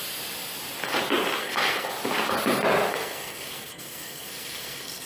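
Sneakers shifting and stepping on a flattened, deflated Nike soccer ball: a quick run of about six scuffs and crinkles of the ball's squashed cover, starting about a second in and lasting a couple of seconds, with a step off onto the wooden floor.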